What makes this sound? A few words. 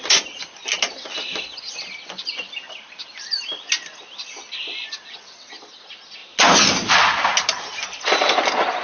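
rifle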